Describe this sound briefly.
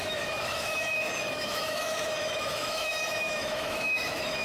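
Double-stack intermodal freight train's well cars rolling past at close range: a loud, steady rush of wheels on rail with a constant high-pitched wheel squeal running through it.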